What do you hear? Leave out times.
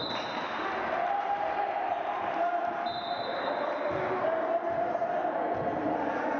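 A basketball being dribbled and bounced on a hardwood gym floor during live play, with repeated knocks amid players' and spectators' voices in the hall.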